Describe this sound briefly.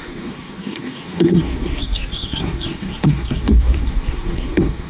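Knocks and thumps on a fishing boat as someone moves about on board, over a low rumble.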